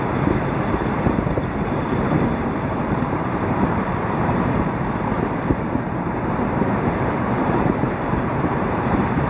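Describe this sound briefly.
A car driving: a steady rush of wind on the microphone mixed with tyre noise on the road, with no engine note standing out.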